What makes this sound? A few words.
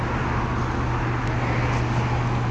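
traffic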